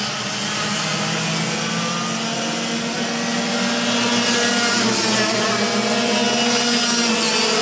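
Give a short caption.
A pack of racing kart engines buzzing and revving together, their pitches rising and falling as the karts brake and accelerate through the corners.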